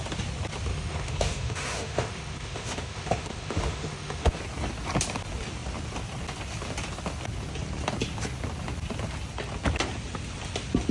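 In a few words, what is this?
rooster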